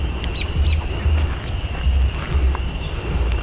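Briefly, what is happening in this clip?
A steady high-pitched chorus of calling insects, under uneven low rumbling from wind buffeting the camera microphone.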